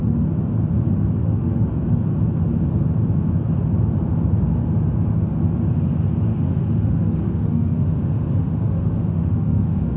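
Steady engine and tyre rumble heard from inside a truck cab cruising at motorway speed.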